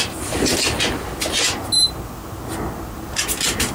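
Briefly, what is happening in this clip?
Roe deer buck cropping grass: faint crisp clicks over near silence.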